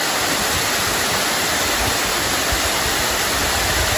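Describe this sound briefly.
Diyaluma Falls' cascade pouring over rock into its pool, a steady rushing of water.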